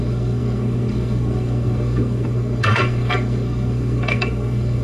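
A few short, sharp clicks from the parts of a Draco NAK-9 9mm pistol being handled and fitted. The loudest is a quick pair about three seconds in, followed by single clicks shortly after and about a second later, over a steady low hum.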